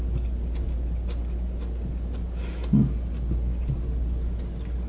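A steady low hum, with a few faint clicks and one short low thump about three seconds in, as a man chews a mouthful of food.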